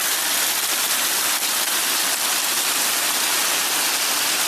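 Hot spring water running and dripping down a rock face into its runoff stream: a steady splashing rush.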